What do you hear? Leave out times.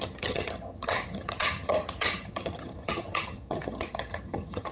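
Cardboard box and clear plastic blister packaging being handled: repeated clicks, taps and crinkles of stiff plastic.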